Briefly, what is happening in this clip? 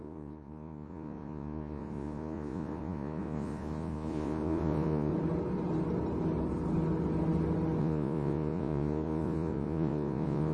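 Two-roll rubber mixing mill running, its motor and gear drive making a steady hum with several held tones as silicone rubber is worked between the steel rollers.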